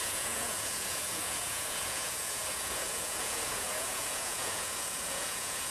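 Steady hiss of steam escaping from the idling DM&IR 332 steam locomotive.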